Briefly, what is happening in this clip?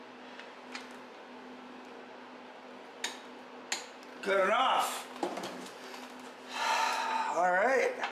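Scattered sharp metallic clicks and clinks of a click-type torque wrench on the carrier bearing cap bolts of a GM 10-bolt rear axle, set to 60 foot-pounds, over a steady low hum.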